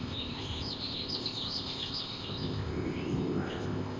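A songbird singing: scattered high chirps and a quick run of repeated falling notes, about four a second for roughly two seconds, over a steady low rumble of outdoor background noise.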